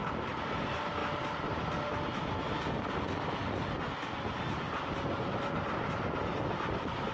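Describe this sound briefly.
Nanrobot LS7+ electric scooter riding along: a steady, dense rumble with many small knocks and rattles, and a faint steady whine over it.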